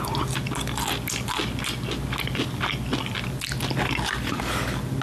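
Close-miked chewing of a mouthful of food: faint, scattered crunches and wet mouth clicks.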